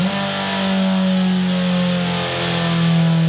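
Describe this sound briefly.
Honda CBR1000RR inline-four engine held at steady revs through the stock exhaust, with two brief dips in pitch.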